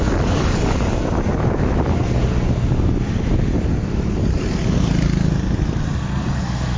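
Motorcycle engine running steadily while riding uphill, with road noise; the engine note swells briefly about five seconds in.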